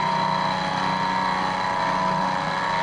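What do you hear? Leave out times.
End mill in a vertical milling machine side-milling an aluminum steering damper bracket: a steady, ringing cutting whine.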